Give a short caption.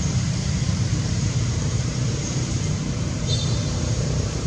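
Steady outdoor background noise.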